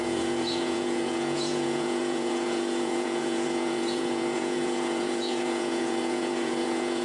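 Four brief, faint house sparrow chirps, the calls of a fledgling begging to be fed, over a steady low mechanical hum that does not change.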